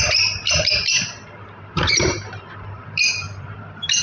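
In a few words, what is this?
lovebird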